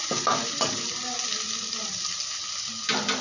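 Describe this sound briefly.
Boiled eggs and onions sizzling in oil in a kadai while a spatula stirs them.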